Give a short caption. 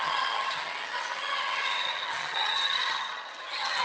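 Indoor volleyball rally: players' and spectators' voices calling out unclearly, with the ball being struck.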